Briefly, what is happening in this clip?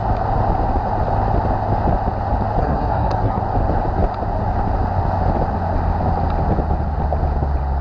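The Lexus IS F's 5.0-litre V8 heard at the tailpipes through an X-Force cat-back exhaust with stock headers, running steadily while the car drives, over road and wind noise.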